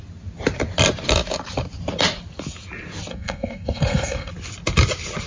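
Plastic Blu-ray case being handled and snapped shut: a few sharp clicks, the loudest a little over one and a half seconds in, with rustling and scraping of plastic between them.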